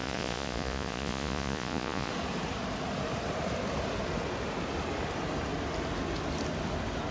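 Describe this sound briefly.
Canal water lapping and splashing against the quay and mooring poles, over the steady hum of motorboat engines out on the water.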